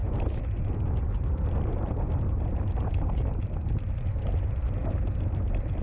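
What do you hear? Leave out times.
Wind buffeting the camera microphone in the rain: a constant low rumble with a spatter of small raindrop ticks.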